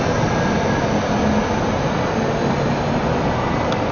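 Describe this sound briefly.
Red articulated Bern tram running along the street amid passing car traffic: a steady rumble with a faint hum and a faint rising whine.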